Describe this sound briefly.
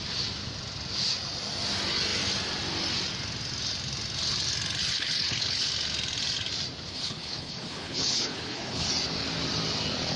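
Backpack brush cutters with four-stroke Honda GX engines running, spinning nylon line with a steady high whine, mixed with passing road traffic.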